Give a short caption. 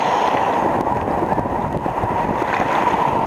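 Breaking sea surf and foam washing around a camera held at water level: a loud, steady rush of churning water, broken several times by sudden splashes and brief drop-outs.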